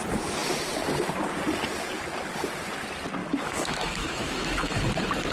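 Sea water lapping against the rocky shore, with wind on the microphone. A few light ticks come in the second half as the spinning reel is handled.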